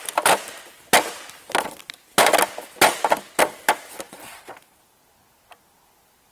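A mallet striking hard objects: about a dozen sharp, irregular knocks in quick succession, stopping about four and a half seconds in.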